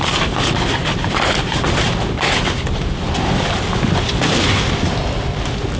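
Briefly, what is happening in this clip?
Stiff-bristled push broom scraping across a tile floor in short, irregular strokes.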